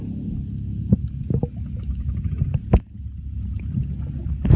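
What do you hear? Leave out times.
Underwater sound picked up by a submerged phone: a muffled low rumble with several sharp clicks and knocks.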